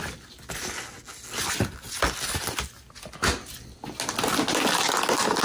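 Paper inserts and cardboard rustle with a few sharp taps, then from about halfway through a graphics card's metallic anti-static bag crinkles steadily as gloved hands handle it.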